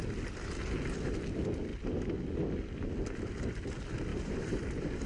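Wind buffeting the microphone during a mountain-bike ride: a loud, steady, low rumble, with a few faint clicks from the bike on top.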